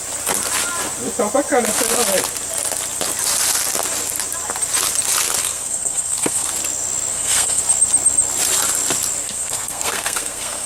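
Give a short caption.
Footsteps through dry grass and dead leaves.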